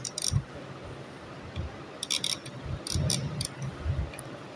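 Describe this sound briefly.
The rotary dial of a 24-hour mechanical time switch being turned clockwise by hand: irregular light clicks and ticks from the dial and its gearing, with a little finger rustle.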